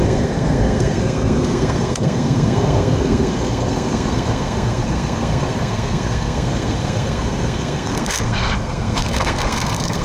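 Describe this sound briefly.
Steady low rumbling outdoor noise, with a few light clicks scattered through it.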